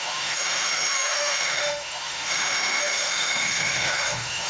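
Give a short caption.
A belt grinder running with a steel knife blade held against the belt, grinding steadily.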